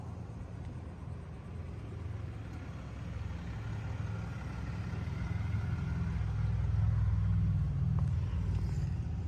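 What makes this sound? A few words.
truck engine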